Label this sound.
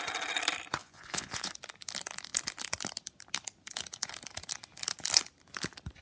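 plastic packaging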